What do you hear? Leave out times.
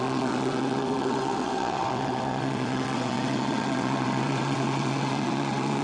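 Airslide H37 hovercraft's engine and ducted propeller fan running hard with a steady drone.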